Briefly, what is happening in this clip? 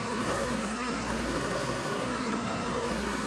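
Thermwood Model 90 five-axis CNC router's spindle running as its cutter mills low-density foam. A steady machine noise with a constant hum underneath, shifting a little as the head moves.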